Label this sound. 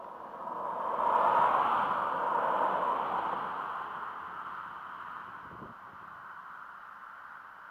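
car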